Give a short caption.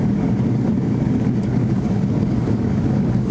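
Steady cabin drone of an Airbus A330 in flight, jet engines and airflow heard from a passenger seat by the wing.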